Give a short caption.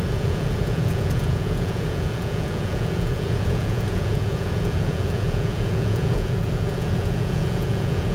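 Engine and road noise of a car driving along a winding mountain highway: a steady low rumble that holds even throughout.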